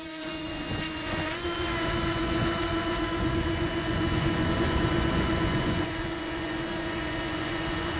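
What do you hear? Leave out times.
Bixler 3 RC plane's electric motor and propeller whining at a steady pitch, with rushing air, as heard by the camera on board.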